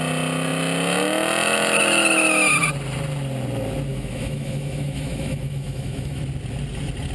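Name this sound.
car engine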